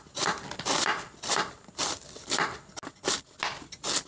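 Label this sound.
knife chopping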